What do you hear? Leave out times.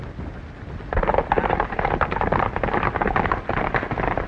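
Horses galloping.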